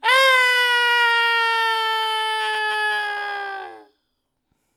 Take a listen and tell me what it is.
Sound effects > Human sounds and actions
puppet falling
falling, scream